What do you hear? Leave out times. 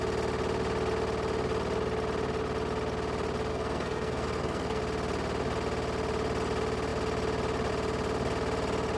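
Land Rover Series 2 engine idling steadily at tick over, a loud, even mechanical run.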